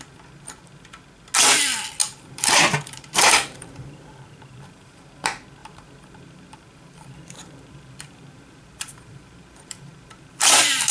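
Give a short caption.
Kiev 88 medium-format SLR body's winding knob and shutter mechanism being worked by hand. There are four rounds of three loud, sharp mechanical clacks.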